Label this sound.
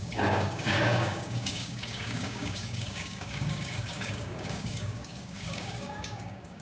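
water tap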